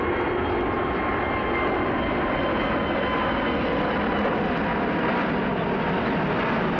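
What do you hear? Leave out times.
Emirates Airbus A380's four jet engines at take-off climb thrust.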